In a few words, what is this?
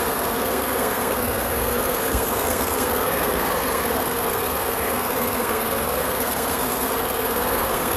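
insects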